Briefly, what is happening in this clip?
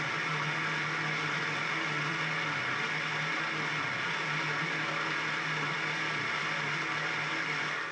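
Benchtop milling machine running an end mill through steel plate: a steady motor hum under a loud grinding cutting noise.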